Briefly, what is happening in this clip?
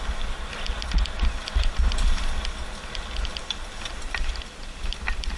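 Mountain bike running fast down a dirt trail: wind buffeting the microphone with a rumble that rises and falls, tyres on dirt and gravel, and frequent clicks and rattles from the bike over bumps.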